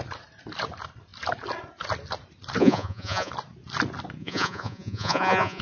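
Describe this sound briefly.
Drinking from a plastic water bottle: irregular gulps and sloshes of water, with clicks and crinkles of the plastic.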